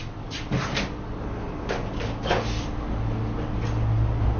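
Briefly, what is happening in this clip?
Scattered rustles and soft knocks from movement among close foliage and handling of the camera and microphone.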